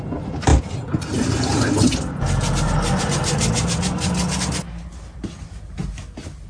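Water running and splashing in a kitchen sink as potted pothos plants are watered. It stops abruptly about four and a half seconds in, leaving only a few faint light clicks.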